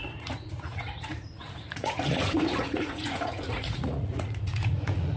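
Wet minced-chicken kebab mixture squished and worked by hand in a steel bowl, giving irregular squelching with light clicks.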